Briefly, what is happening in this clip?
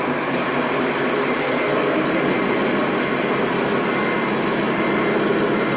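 Reversing beeper from an RC scale truck's sound module.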